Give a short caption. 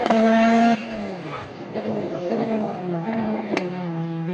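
Audi Sport Quattro rally car's turbocharged five-cylinder engine accelerating hard, revs climbing and dropping at each gear change over several passes.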